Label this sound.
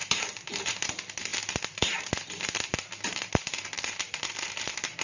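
roasting seeds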